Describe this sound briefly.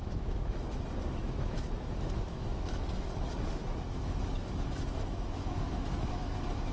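Motorcycle riding at steady speed.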